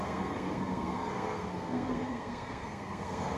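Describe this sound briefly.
NS DM '90 diesel multiple unit passing close by: steady diesel engine hum with wheels running on the rails.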